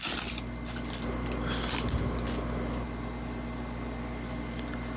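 Plastic foil wrapper of a Prizm basketball card pack crinkling as it is torn open, with one sharp crackle just after the start, then softer rustling as the cards are slid out of the pack.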